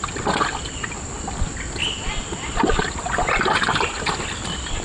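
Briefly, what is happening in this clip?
Muddy ditch water sloshing and splashing in scattered bursts, with a few sharp knocks, over a steady high insect drone and small chirps.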